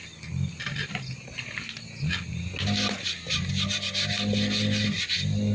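A hand rubbing and wiping across the top of a flat stone slab over a small stick fire, a run of quick scraping strokes that grows busier about halfway through.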